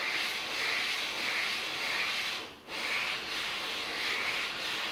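Aluminium cylinder head of a Honda GX200-clone engine being slid by hand in a figure-eight over 180-grit wet-and-dry sandpaper: a steady gritty hiss that swells and fades with each stroke, breaking off briefly about halfway. It is the final honing of the head's gasket face toward a smooth, mirror-like finish after it has been shaved flat.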